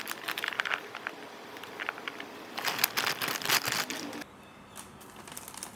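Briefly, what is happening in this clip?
Dry tapioca pearls rattling and scraping in a clear plastic tub as they are poured and handled, a dense crackling of many small hits.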